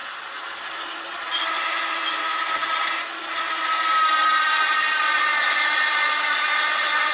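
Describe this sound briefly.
Battery-powered 12-volt electric winch of a Gorillabac log lift running under load, reeling in rope to drag a log across the ground.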